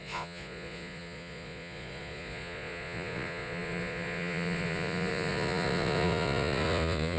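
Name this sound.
snowmobile engine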